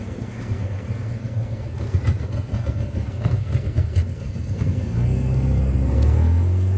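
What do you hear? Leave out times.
Water taxi's outboard motor running slowly.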